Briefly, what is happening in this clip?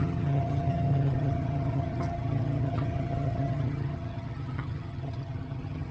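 Off-road vehicle's engine running along a dirt trail.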